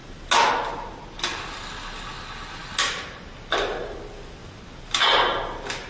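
Six sharp knocks echoing in a bare concrete room, irregularly spaced, each ringing away over about half a second; the first, about half a second in, and the fifth, near the end, are the loudest.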